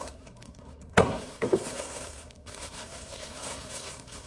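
Cardboard box and plastic packaging rustling as a boxed phone-style VR headset is opened and handled, with two sharp knocks about a second in, half a second apart.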